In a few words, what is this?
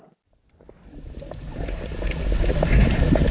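water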